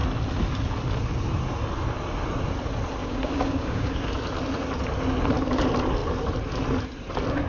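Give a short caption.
Mountain bike descending a dirt trail at speed: wind buffeting the camera's microphone, tyres rolling over loose dirt and the bike rattling over bumps, with a steady hum through most of it.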